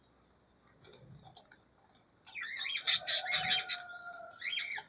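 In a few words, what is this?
birds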